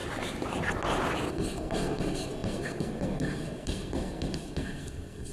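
Chalk writing on a chalkboard: faint, irregular taps and short scratches of the chalk stick, several a second, as words are written out.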